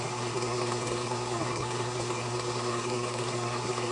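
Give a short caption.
Film projector running steadily while a silent home-movie reel plays, its motor and film transport making a constant mechanical whirr.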